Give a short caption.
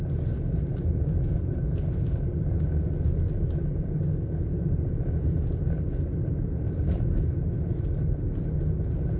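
Steady low rumble of a car's engine and tyres heard from inside the cabin at slow driving speed.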